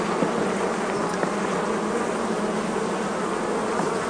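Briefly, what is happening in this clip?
Steady hum of a honeybee colony in an opened Langstroth hive.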